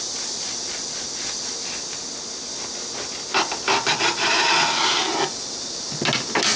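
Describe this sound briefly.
Knife sawing through a bread sandwich on a wooden cutting board.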